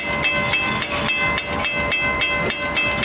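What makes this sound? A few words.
crossing bell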